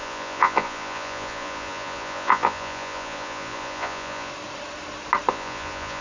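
Select knob of a Turnigy motor analyzer clicking: three quick double clicks about two seconds apart as the motor's pole count is set.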